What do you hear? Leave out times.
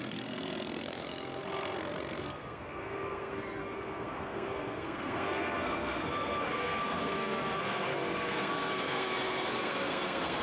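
Airbus A380's four Rolls-Royce Trent 900 turbofans at climb power, passing overhead just after takeoff.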